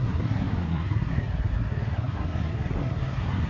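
City street traffic: motorbikes and cars running close by, a steady low rumble.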